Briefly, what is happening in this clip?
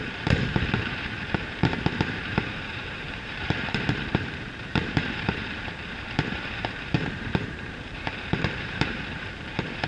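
Distant fireworks.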